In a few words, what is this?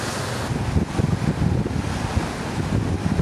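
wind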